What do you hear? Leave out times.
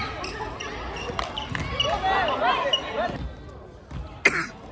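Volleyball rally in a gymnasium.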